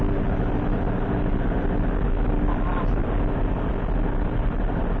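Steady road and engine noise of an ambulance cruising at highway speed, heard from inside the cabin, with a deep rumble and no braking or other sudden events.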